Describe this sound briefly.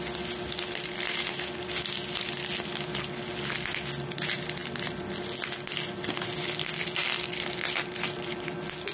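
Plastic bubble wrap crinkling and crackling as it is handled and unwrapped from around a squeeze tube.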